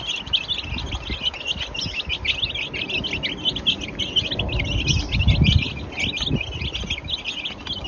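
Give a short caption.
A flock of two- and three-week-old chicks peeping continuously, a dense chatter of high chirps. A few low rumbles come through underneath.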